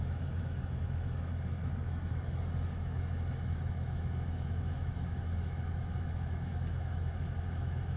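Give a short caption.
BMW engine running at low revs, a steady low hum heard from inside the cabin while the self-parking system steers.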